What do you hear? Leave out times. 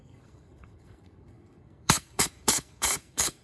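A few sharp clicks.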